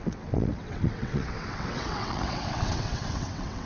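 Wind rumbling on the phone microphone, with a faint steady hiss that comes up about one and a half seconds in.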